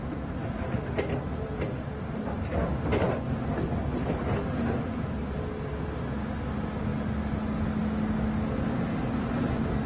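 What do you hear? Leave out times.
Caterpillar 320D hydraulic excavator running, with its boom being worked.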